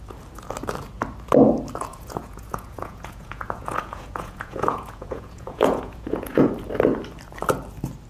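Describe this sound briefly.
A dog gnawing and crunching on a pork bone: irregular bouts of chewing and bone crunches.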